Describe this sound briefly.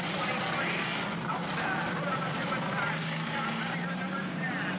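A pack of hobby stock race cars running flat out around an oval track, many engines blending into one loud, steady drone.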